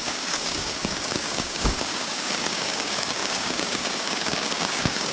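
Heavy rain falling on a tarp and the surrounding bush, a dense steady hiss peppered with sharp drop strikes, the loudest about one and a half seconds in.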